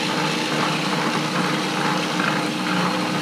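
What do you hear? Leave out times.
Atlas QC54 metal lathe running steadily, motor and gear train humming with a constant whine, its carriage power-fed along the leadscrew through newly 3D-printed PLA half nuts engaged on the thread.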